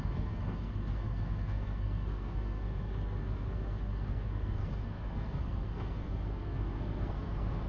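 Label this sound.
truck engine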